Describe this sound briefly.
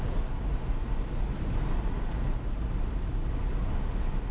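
Steady driving noise inside a Volkswagen car's cabin at highway speed: a deep, even rumble of tyres on the road and the engine, with no changes.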